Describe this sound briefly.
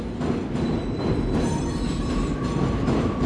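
A train rumbling and clattering across an elevated steel viaduct overhead.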